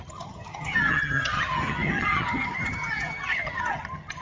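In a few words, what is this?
voices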